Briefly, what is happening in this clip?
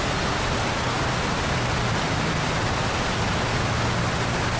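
Steady wind noise on the microphone: an even rushing hiss with a low rumble underneath that swells slightly now and then.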